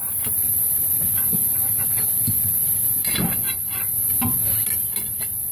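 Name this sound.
pry bar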